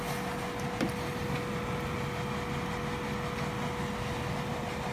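Steady mechanical room hum with one constant tone, and a single sharp click about a second in as a plastic tool case is opened.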